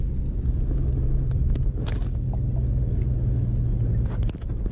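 A steady low engine drone over a rumble of wind on the microphone; the drone fades out near the end.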